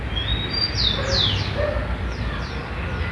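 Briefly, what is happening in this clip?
Small birds chirping faintly.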